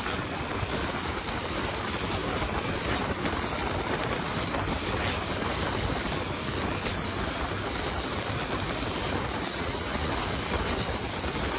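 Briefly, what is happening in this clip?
Racing longtail boat's engine running flat out at speed, heard from aboard the boat as one steady, loud noise mixed with rushing wind and water spray.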